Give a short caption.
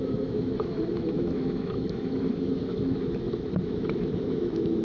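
Muffled underwater rumble of a koi pond, heard through a submerged camera.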